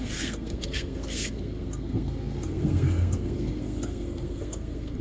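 Steady low rumble of a car's engine and tyres on a wet road, heard from inside the cabin. Two brief swishes come in the first second and a half as the windshield wiper sweeps the glass.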